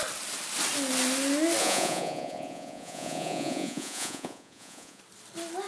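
A child's long, drawn-out excited exclamation without words, gliding in pitch, over the rustle of tissue paper being pulled from a gift. A few sharp paper clicks follow, then a short rising voice near the end.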